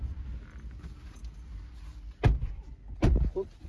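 Tesla Model 3 doors shutting, heard from inside the cabin: two loud thuds, the first about two and a half seconds in and the second under a second later.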